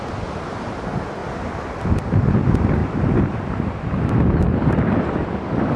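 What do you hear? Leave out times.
Ocean surf breaking on a beach, a steady wash of noise.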